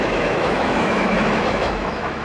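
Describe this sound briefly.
Diesel railcar running along the track.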